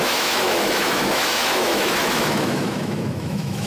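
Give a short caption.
Ford Maverick GT's 302 V8 running on open tuned-length headers with no mufflers, freshly started and still cold.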